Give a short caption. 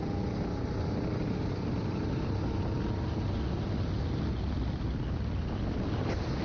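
Go-kart engine running at speed, its note falling and rising as the kart brakes into corners and accelerates out, mixed with loud wind noise on the onboard microphone.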